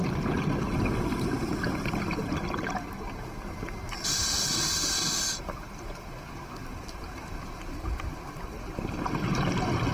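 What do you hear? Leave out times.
Scuba diver breathing through a Poseidon regulator underwater: three slow breath cycles, each a short sharp hiss as air is drawn through the demand valve.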